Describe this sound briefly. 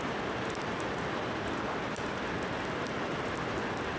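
Heavy rain falling steadily in a dense, even hiss, with scattered sharp ticks of individual drops.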